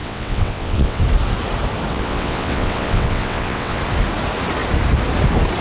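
Wind buffeting the microphone in irregular gusts over the rushing of water and waves churned up by a center-console boat running at speed.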